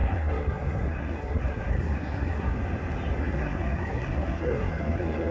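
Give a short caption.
Express passenger train running at speed, heard from inside the carriage: a steady low rumble of wheels on rails.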